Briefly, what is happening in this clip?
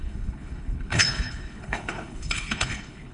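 Key turning in the lock of a mechanical capsule vending machine and its metal-and-plastic front panel being opened: a series of sharp metallic clicks and clinks.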